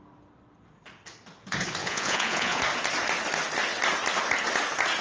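Audience applause: a few scattered claps about a second in, then at about two seconds the whole audience breaks into steady clapping.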